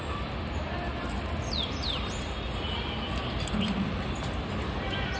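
A few faint, short chirps from a budgerigar: two quick downward-sliding high notes about two seconds in and another near four seconds, over a steady background hiss.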